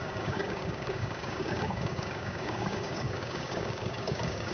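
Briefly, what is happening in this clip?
Steady wind and water noise around a small fishing boat on open water, with a faint steady high tone and scattered small clicks and knocks.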